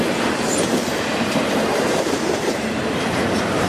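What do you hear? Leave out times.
Double-stack intermodal freight train passing close by: the well cars' steel wheels rumble and clatter steadily over the rail joints, with now and then a faint high wheel squeal.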